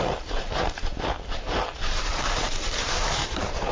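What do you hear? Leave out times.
Close-miked biting and chewing of frozen shaved ice chunks, a rapid, irregular run of crisp crunches and crackles.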